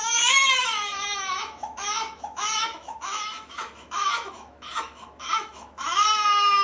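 Baby crying: a long wail, a run of about six short cries, then another long wail near the end.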